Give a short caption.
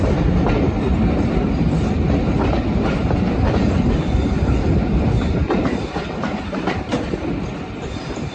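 Class 56 diesel locomotive's Ruston-Paxman V16 engine working hard as it hauls a passenger train away, heard from an open coach window, over the steady clicking of wheels on rail joints.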